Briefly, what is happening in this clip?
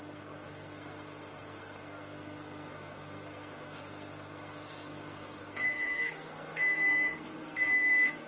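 Microwave oven running with a steady hum while heating.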